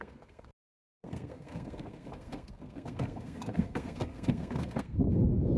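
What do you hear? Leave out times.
Handcart loaded with plastic water jerrycans rattling and clattering in irregular knocks as it is pushed over a rough dirt road.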